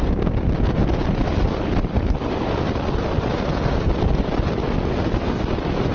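Storm wind buffeting the microphone over heavy surf breaking, a steady unbroken rush strongest in the low end.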